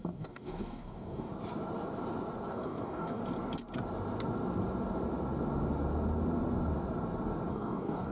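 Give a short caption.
Inside a car: a few clicks and knocks.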